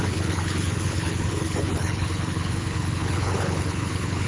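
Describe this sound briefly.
Heavy diesel engine of earthmoving machinery running under load with a steady low drone.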